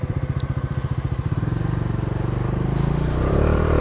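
Bajaj Dominar motorcycle's single-cylinder engine ticking over with an even pulse, then pulling away. It runs smoother and louder, rising in pitch as the bike accelerates near the end.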